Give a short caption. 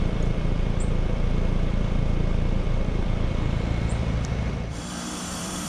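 American Standard Silver Series heat pump outdoor unit in defrost.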